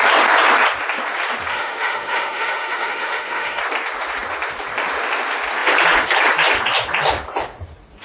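Audience applauding, loudest in the first second, then steady, with a few louder individual claps near the end before it dies away.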